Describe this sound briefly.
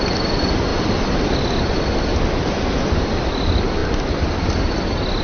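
Wood fire crackling in a stove's firebox.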